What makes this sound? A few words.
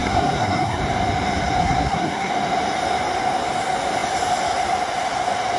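train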